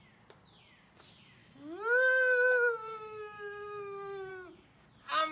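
Three short falling whistles, then a long, loud howl that rises at the start and holds for about three seconds, slowly sinking in pitch before it stops.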